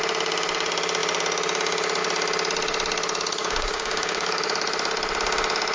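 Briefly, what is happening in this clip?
Pneumatic rivet gun hammering rapidly through a tape-wrapped set against a wooden bar, bending the trailing edge of an aluminium elevator skin over a wooden brake. It fires in three long runs.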